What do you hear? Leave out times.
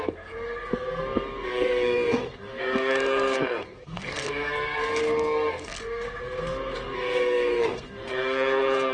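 Cattle mooing.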